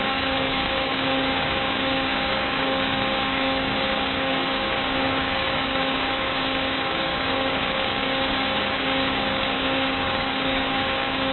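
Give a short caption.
Steady hiss with a faint hum of a few fixed tones, the lowest one pulsing evenly. This is static and interference on the audio of an analog FPV video link.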